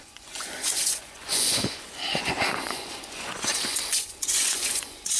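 Long-handled ice skimmer scraping and scooping slush and ice chips out of a freshly drilled ice-fishing hole, in irregular rasping scrapes and knocks. The loudest scrape comes about a second in, with another burst near the end.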